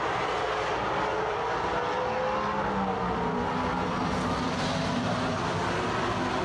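A pack of stock race cars circling a short oval track, their engines running hard, with several engine notes rising and falling as the cars pass through the turn. The pack sounds nearest and brightest from about three to five seconds in.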